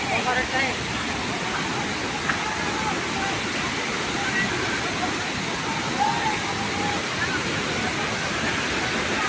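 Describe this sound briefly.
Steady roar of a large waterfall in heavy flow, with a crowd's voices faintly over it.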